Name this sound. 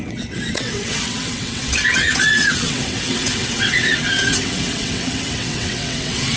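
wok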